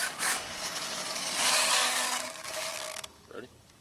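HPI Savage Flux HP brushless RC monster truck driving on gravel: motor and drivetrain whine with tyre crunch, in surges with the throttle, then dropping away sharply near the end. Its rear differential pinion is going out.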